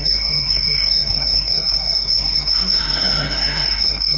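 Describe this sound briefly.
Insect chirping in one steady high pitch with a fast pulsing rhythm, the sound of a cricket on a night scene.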